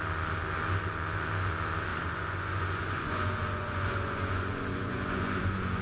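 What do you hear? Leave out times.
Motorcycle riding at speed on a wet road: a steady engine hum over the rush of wind and tyre spray.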